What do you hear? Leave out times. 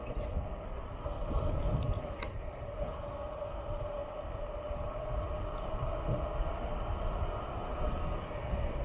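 Traffic and wind noise heard from a moving bicycle.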